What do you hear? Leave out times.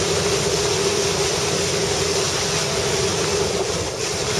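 Fishing boat under way, its engine running with a steady drone, mixed with the rush of water along the hull and wind buffeting the microphone.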